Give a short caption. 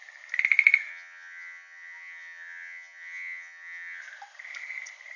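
A chorus of Schlegel's green tree frogs calling: short bursts of rapid pulsed croaks, many overlapping.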